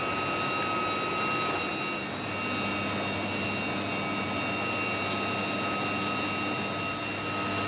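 Helicopter engine running steadily: a constant whine held on several fixed pitches over an even rushing noise, with no change in speed.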